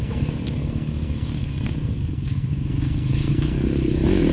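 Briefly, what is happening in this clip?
Suzuki DR-Z400S single-cylinder four-stroke dirt bike engine running steadily under load.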